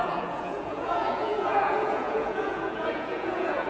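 Several voices talking over one another in a sports hall. No single speaker stands out clearly.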